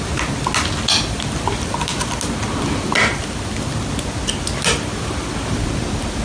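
A scattering of sharp clicks and taps from objects being handled at close range, irregularly spaced, the loudest about three seconds in.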